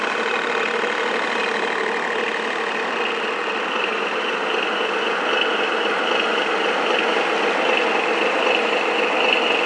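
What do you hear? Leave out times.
Radio-controlled model boats running on the water.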